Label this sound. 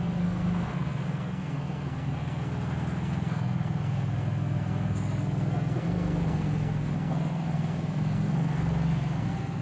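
car engine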